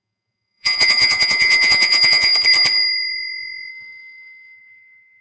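Bicycle bell rung rapidly, a fast trill of about ten strikes a second for some two seconds, starting about half a second in. It is then left to ring out, its clear tone dying away over about two seconds.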